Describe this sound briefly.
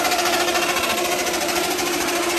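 Dozens of motorcycle engines, mostly Kawasaki sport bikes, being revved together in a group rev: a dense, steady engine drone with individual bikes' revs rising and falling over one another throughout.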